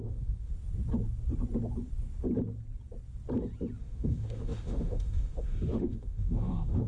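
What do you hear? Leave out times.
Wind rumbling on the microphone over a boat on choppy water, with irregular slaps of small waves against the hull.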